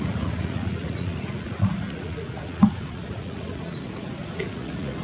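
Three short high-pitched animal squeaks, spaced a second or so apart, over a steady outdoor hiss. Two soft knocks come in between, about one and a half and two and a half seconds in.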